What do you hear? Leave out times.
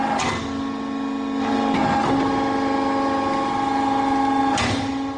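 RUF hydraulic briquetting press running, its hydraulic pump giving a steady multi-tone hum, with about a dozen sharp clunks at irregular intervals as the press cycles and pushes out metal-chip briquettes.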